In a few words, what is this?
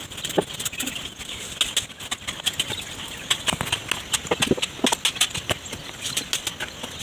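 branches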